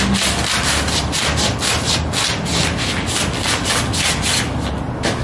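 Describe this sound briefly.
Sheepskin Ugg boots stomping and shuffling on loose magazine pages over concrete.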